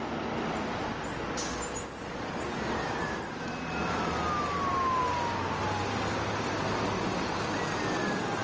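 Fire engine siren wailing on an emergency run, its pitch falling in long slow sweeps, over steady city traffic noise.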